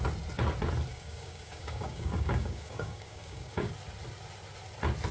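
Diced zucchini going into a pot where onion and chicken are sautéing in a little oil, with a faint sizzle. Several irregular sharp knocks of a utensil against the pot come as the zucchini is stirred in.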